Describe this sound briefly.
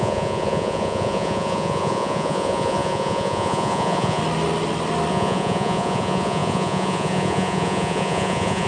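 Farm tractor's diesel engine running steadily at a constant speed, with a steady drone.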